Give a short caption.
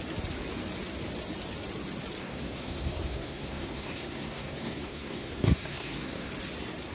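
Heavy monsoon rain pouring steadily, a dense even hiss of drops striking concrete and tree leaves.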